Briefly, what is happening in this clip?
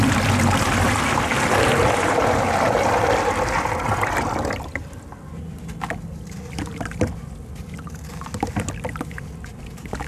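Crumbling chunks of sand-cement by hand over a tub of water: gritty crumbling, with irregular sharp splashes and plops as pieces and crumbs fall into the water.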